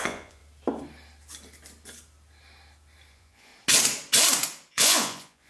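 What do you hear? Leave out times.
Cordless drill-driver with a socket running in repeated short bursts, undoing the bolts of a small air compressor pump's cylinder head.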